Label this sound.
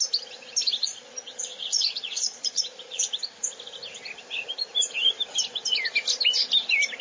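songbirds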